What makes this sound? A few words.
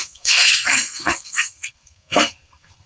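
fabric rustling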